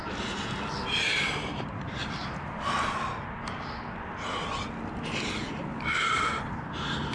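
A rock climber breathing hard while climbing: sharp gasps and forceful exhales about once a second. The loudest come near the start, about a second in, and about six seconds in.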